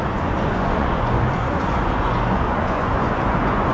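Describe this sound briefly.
Steady vehicle and road noise, even throughout with no distinct events.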